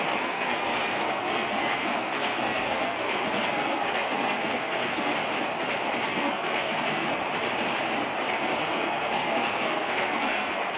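Vande Bharat Express train rushing past at speed close to the platform: a steady, loud rush of wheel and air noise.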